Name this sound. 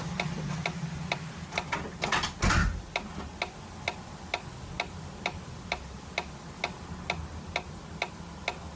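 solar toy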